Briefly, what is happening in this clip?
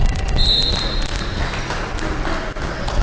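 Basketball being dribbled on a hardwood gym floor during play, a series of sharp knocks and thuds.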